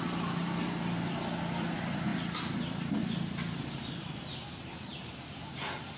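A steady low engine hum that fades out about three and a half seconds in, with a sharp knock near the middle and a few short animal calls near the end.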